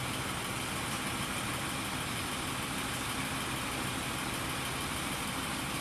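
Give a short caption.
Diesel engine of heavy construction machinery running at a steady idle, a low, even hum.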